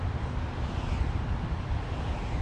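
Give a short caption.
Wind buffeting an action camera's microphone: a steady low rumble, with a faint hum underneath.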